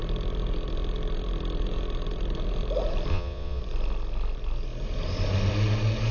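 The four lift rotors of a VTOL fixed-wing drone run, heard from a camera on the airframe over a steady rushing noise. About five and a half seconds in, a low hum grows louder and rises in pitch as the rotors speed up for take-off.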